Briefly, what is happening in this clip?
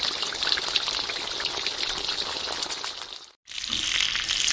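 Food frying in hot oil: a steady, dense crackling sizzle.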